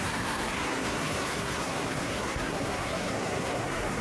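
Steady rush of river water tumbling over rocks in a small cascade.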